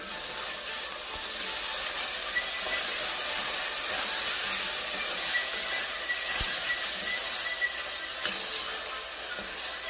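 Onions, garlic and ají chili paste sizzling in hot oil in an enameled cast-iron pot as a sofrito fries down, stirred with a wooden spoon. A steady hiss that swells a little in the middle.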